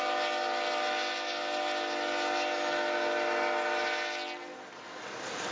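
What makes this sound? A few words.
freight train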